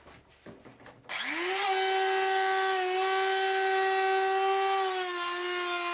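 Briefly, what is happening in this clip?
Belt grinder running with a steady hum while its sanding belt grinds a small steel part, the sound shifting as the metal is pressed on and lifted off. After a brief near-silent gap, a handheld Graphite rotary tool spins up and runs with a high whine that wavers and dips as its small abrasive wheel grinds the steel, throwing sparks.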